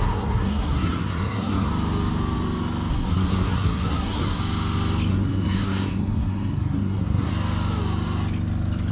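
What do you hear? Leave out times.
An engine running steadily at a constant speed, with a few short bursts of hissing noise over it.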